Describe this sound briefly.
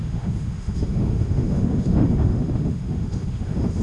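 Wind buffeting the microphone as a steady low rumble, with faint bird chirps.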